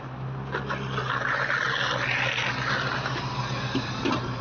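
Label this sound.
vehicle engine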